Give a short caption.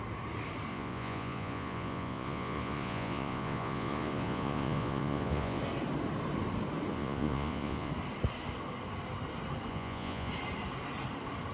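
Tokyo Metro Ginza Line subway train running: a steady rumble of wheels on rail that slowly grows louder.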